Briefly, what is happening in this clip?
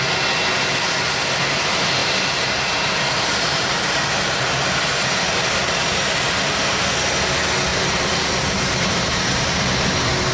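Jet engines of an Airbus A321 running at low thrust while it taxis and lines up on the runway: a steady rushing hum with a thin high whine held on top.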